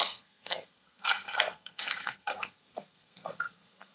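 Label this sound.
person drinking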